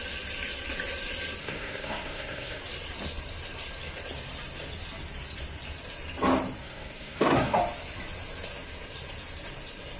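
Chopped onion sizzling in hot oil in a pressure cooker, a steady hiss that slowly fades. A little past halfway the steel plate knocks twice, about a second apart, the second knock the loudest sound.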